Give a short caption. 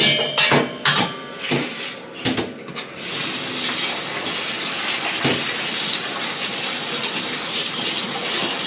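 Rice being washed in a stainless-steel bowl at a kitchen sink.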